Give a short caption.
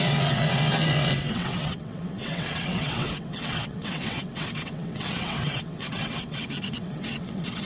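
Small electric motor spinning the thin blade of a homemade mini table saw while thin PVC sheet is cut and its edge is trimmed round against the blade: a steady hum under a rough rasping scrape that comes and goes with each pass.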